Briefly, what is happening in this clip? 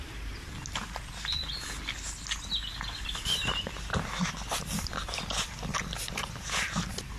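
Airedale Terrier puppies suckling and jostling at their standing mother's teats: faint smacking and clicking.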